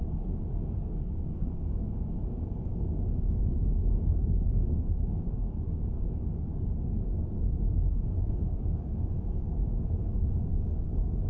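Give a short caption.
Steady low rumble of a car's road and engine noise while driving.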